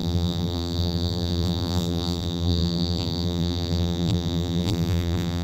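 A chorus of crickets trilling steadily, high-pitched, with a second trill that starts and stops every second or so, over a low background rumble.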